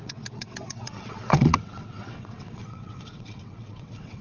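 Socket ratchet clicking rapidly as a bolt on the steering shaft joint is turned, then a single loud clunk about one and a half seconds in.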